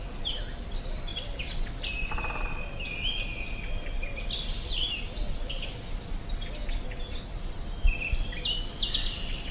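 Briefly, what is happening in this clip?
Small birds chirping and twittering over a steady background hiss.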